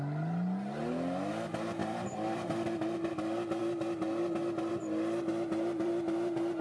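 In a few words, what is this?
car engine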